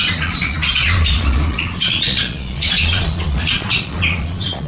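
A colony of small cage finches chirping together, many short high calls overlapping in quick succession.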